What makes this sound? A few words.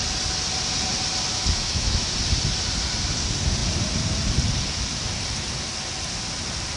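rain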